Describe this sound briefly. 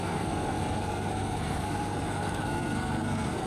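Tractor-mounted forestry mulcher working: the engine runs steadily under load, with a constant whine above the engine noise.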